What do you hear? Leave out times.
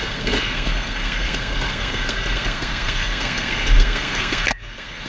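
Dirt bike engine running on a rough, rocky downhill trail, with scattered sharp knocks and clatter from the bike over rocks and ruts.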